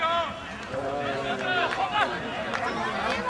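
Several voices shouting and calling out during a football match, overlapping, with no clear words.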